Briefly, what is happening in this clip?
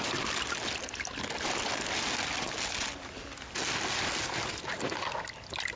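Mud-pond water sloshing and splashing in irregular bursts, with scattered sharp knocks.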